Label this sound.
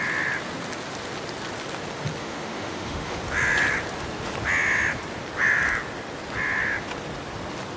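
crow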